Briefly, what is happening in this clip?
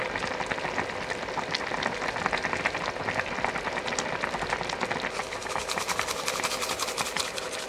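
A pot of dumpling soup bubbling at a rolling boil: a steady hiss full of small pops and crackles.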